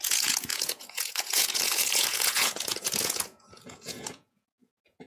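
Foil wrapper of a Pokémon trading card booster pack crinkling loudly as it is torn open for about three seconds, followed by a few fainter rustles as the cards are slid out.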